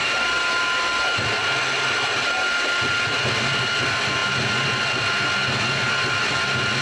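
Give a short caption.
Benchtop CNC mill running, its spindle whining steadily while an end mill cuts pockets for drive-dog pins into a pulley.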